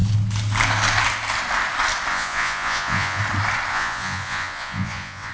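Light applause from a small audience, starting about half a second in and going on steadily, with a few low footsteps on the stage.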